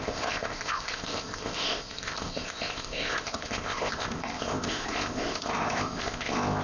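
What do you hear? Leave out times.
Golden retriever puppy eating soft, crumbly cooked fish eggs from a stainless steel bowl: irregular wet licking and chewing, with small clicks of its muzzle against the bowl.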